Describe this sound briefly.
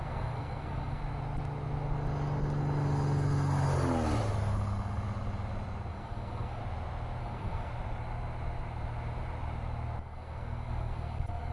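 Cessna 180's six-cylinder Continental O-470 engine and propeller running steadily at high power on a low, high-speed pass.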